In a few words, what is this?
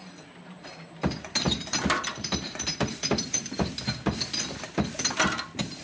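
glass bottles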